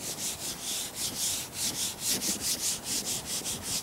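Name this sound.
whiteboard eraser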